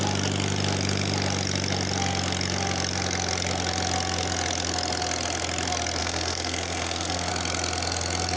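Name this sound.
tractor engine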